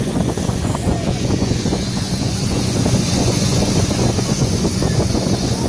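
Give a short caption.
Motorboat under way: the engine runs steadily while water rushes and splashes along the hull, with wind buffeting the microphone.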